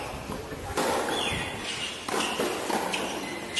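Tennis rally on a hard court: the ball struck by rackets several times, about a second and a half apart, with players' footsteps between the shots.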